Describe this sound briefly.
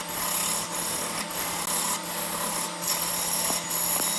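Wood lathe spinning a large wood blank while a hand-held turning tool cuts into it: a continuous rough scraping and shaving sound over a steady motor hum.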